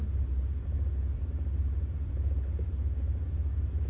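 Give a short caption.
Jeep Wrangler TJ engine idling, heard from inside the cab as a steady low rumble.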